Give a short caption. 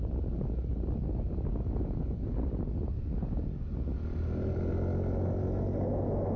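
Motorcycle engine running under way on a winding road, with wind rumbling on the microphone.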